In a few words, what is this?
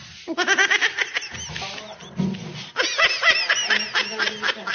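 laughter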